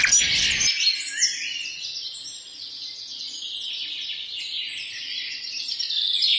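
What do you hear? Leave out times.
Birdsong from several birds.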